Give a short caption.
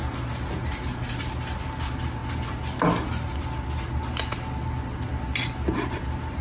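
Chef's knife cutting cooked chicken on a wooden butcher block, held with metal tongs: scattered light taps and clicks of blade and tongs.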